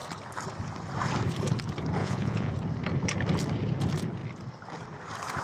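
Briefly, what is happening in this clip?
Wind buffeting the microphone and sea water washing around a small outrigger fishing boat, with scattered light knocks and clicks as a fishing line is handled.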